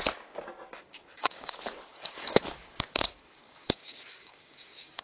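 Handling noise on a phone's microphone: an irregular run of sharp knocks and clicks with rustling between them as the phone is moved about and covered.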